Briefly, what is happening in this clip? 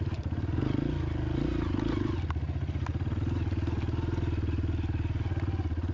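Dirt bike engine running at low, fairly steady revs on rocky singletrack.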